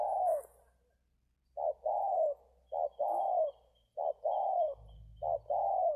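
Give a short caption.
Spotted dove (tekukur) cooing.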